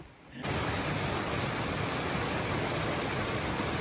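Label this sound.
waterfall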